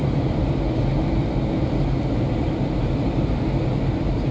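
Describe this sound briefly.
Aircraft cabin noise in flight: a steady low drone of engines and rushing air, heard from inside the cabin.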